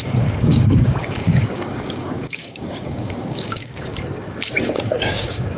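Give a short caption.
Water dripping and trickling in irregular small drops and splashes, from a wet, inflated pufferfish held over shallow water.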